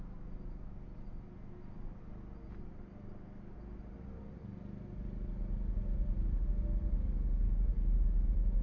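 Low steady rumble and hum that swells louder from about five seconds in, after the tail of a howl fades out at the very start.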